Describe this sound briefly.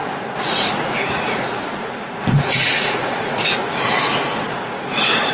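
Hands and clothing rubbing and brushing close to a webcam microphone as a person signs.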